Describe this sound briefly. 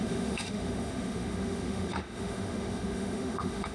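A knife cutting cooked beef ribs off the bone in a glass baking dish: scattered sharp clicks as the blade knocks on the glass and the bones, about a dozen of them at irregular intervals. Under them runs a steady mechanical hum.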